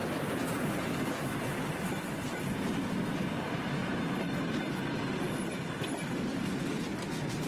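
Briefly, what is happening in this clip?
Steam locomotive approaching with a passenger train, its exhaust beats coming in a steady quick rhythm.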